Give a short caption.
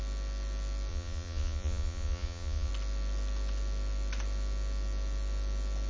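Steady, loud electrical mains hum in the recording, a low buzz with hiss over it, with a few faint clicks.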